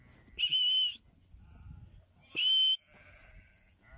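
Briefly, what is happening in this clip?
A flock of Harri sheep, ewes and lambs, bleating on and off with calls of different pitches. About eight short, sharp, high whistles cut in among the bleats and are the loudest sounds.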